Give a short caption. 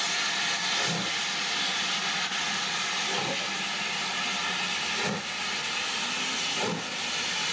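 BR Standard Class 5 steam locomotive 73096 starting a train.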